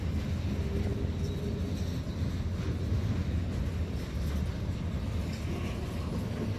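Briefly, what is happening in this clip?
Freight train of boxcars rolling past.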